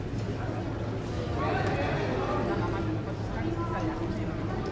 Sound effects > Human sounds and actions
20250326 MercatSantAndreu2 Humans Commerce Quiet Nice
Quiet, Nice, Humans, Commerce